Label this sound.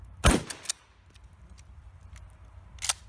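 shotgun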